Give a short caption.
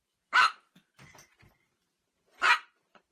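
Small dog barking.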